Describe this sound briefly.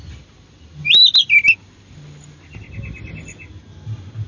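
Orange-headed thrush singing.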